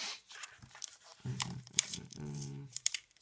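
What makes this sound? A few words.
blister pack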